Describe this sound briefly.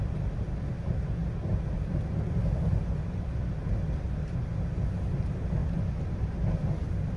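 Passenger train running along the tracks, heard from inside the car as a steady low rumble.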